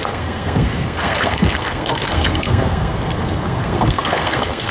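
Water splashing and dripping as a fish is held at the surface on a lip-grip and swished in the water beside a boat hull, with a few short sharp splashes over a low rumble of moving water.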